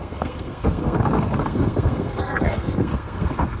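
Wind buffeting the microphone on a small motorboat under way, with the boat's motor and the water rushing past underneath, the gusts rising and falling.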